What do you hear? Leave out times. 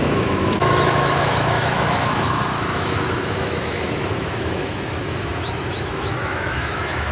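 Evening countryside ambience: insects drone steadily at a high pitch, with short runs of rapid chirps.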